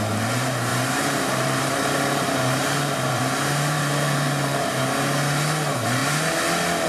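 Engine of a 4x4 off-road trial special revving hard under load as it climbs a boulder. The revs are held high, drop and pick up again several times, with a short dip about five and a half seconds in.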